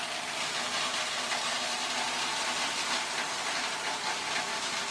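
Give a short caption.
Plastic shredder running steadily with plastic waste being fed into its hopper, the chopping blades giving a constant loud clattering over the drive's steady running, with scattered brief knocks.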